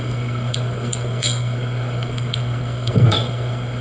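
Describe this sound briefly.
Small hard-plastic Playmobil figure parts clicking and snapping as they are pressed on and pulled off by hand.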